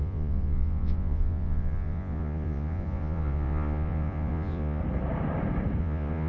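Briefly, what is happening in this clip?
Two tandem-rotor CH-47 Chinook helicopters flying overhead: a fast, low rotor beat over a steady rumbling engine drone.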